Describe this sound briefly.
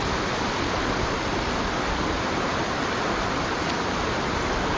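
Mountain headwater stream rushing steadily over rocks and small cascades, running high with rain and snowmelt.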